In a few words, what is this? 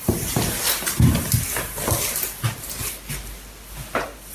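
footsteps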